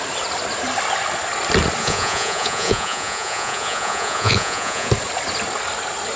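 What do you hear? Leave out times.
River water flowing and lapping.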